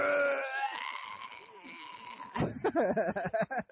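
A loud, drawn-out bleating cry that fades out over the first two seconds. Near the end comes a quick run of short clicks and wavering vocal sounds.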